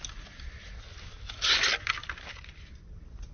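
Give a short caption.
Metal camp cook pot and stove kit clinking and rattling as they are pulled from a mesh stuff sack.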